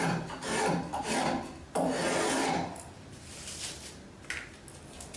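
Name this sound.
wood shaving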